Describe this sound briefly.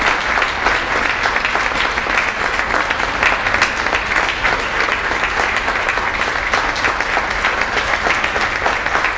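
Sustained applause from a concert audience, with the choir members and conductor on stage clapping along, a dense, steady wash of hand claps.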